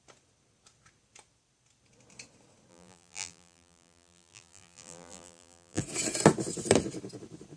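Small hard plastic toy parts being handled: a few light clicks and soft rubbing as a plastic toy capsule is worked open. About five and a half seconds in comes a sudden loud plastic clatter, a quick run of ticks that slowly dies away.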